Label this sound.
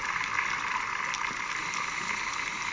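scuba bubbles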